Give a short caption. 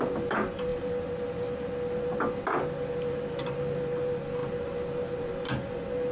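Metal tools and parts being handled while a large router bit is fetched and fitted to the CNC: about a dozen sharp clinks and knocks at irregular intervals, over a steady hum.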